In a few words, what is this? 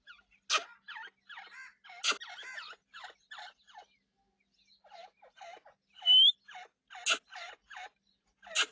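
francolin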